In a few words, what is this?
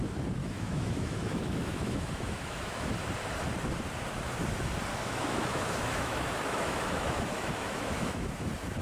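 wind and waves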